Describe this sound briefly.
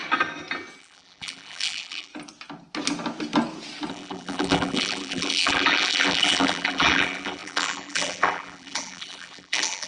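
Benchtop drill press motor running steadily while the bit drills a steel plate.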